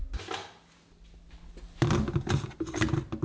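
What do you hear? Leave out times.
Kitchen clatter: a long run of clinks, taps and knocks from dishes, cutlery, jars and a spoon being handled on a counter.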